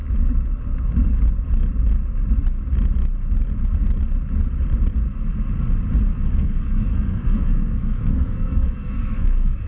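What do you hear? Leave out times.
Cockpit noise of a G103 Twin Astir glider on an aerotow take-off: a loud, continuous low rumble with many short knocks as the wheel runs over the grass strip.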